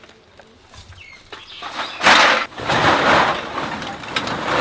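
Loud crinkling rustle of plastic recyclables being tipped and pushed into a large woven bulk bag, starting about two seconds in and coming in several swells.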